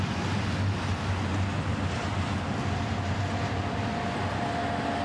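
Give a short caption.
Union Pacific double-stack intermodal freight train's loaded well cars rolling past at close range: a steady rumble of steel wheels on rail.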